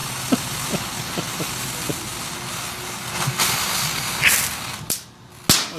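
TNT Sir Dumps A Lot novelty fountain firework hissing as it sprays sparks, with a few small pops. Near the end come three sharp, loud cracks, about half a second apart.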